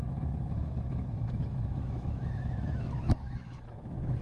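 Steady low rumble of wind and boat noise while a Penn spinning reel is cranked to retrieve line, with one sharp click about three seconds in.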